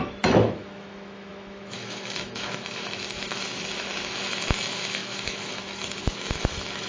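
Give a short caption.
Stick (arc) welder crackling and sizzling as steel is tack-welded.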